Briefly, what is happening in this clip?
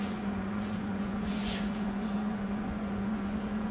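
Electric arc welder welding a thick steel chain-link ring onto thin steel tubing.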